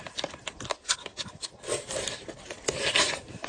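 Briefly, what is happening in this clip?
Close-up eating sounds: crisp lettuce leaves and fried pork belly being bitten and chewed, with crunching, crackling and the rustle and tearing of leaves.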